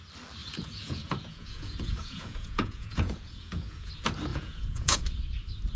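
Scattered sharp clicks and knocks of a black plastic mud flap and its fasteners being worked off a pickup's wheel well by hand.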